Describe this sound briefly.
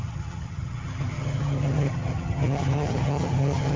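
2009 Arctic Cat F1000 snowmobile's two-stroke engine running steadily at low revs.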